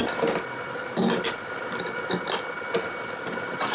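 A handful of faint, short clicks and taps of small screws being handled and started by hand into the motor-to-volute screw holes of a Grundfos UPS15-58F circulator pump, the clearest about a second in.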